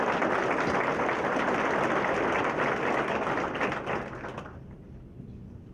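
Audience applauding: many hands clapping densely, then fading out about four and a half seconds in.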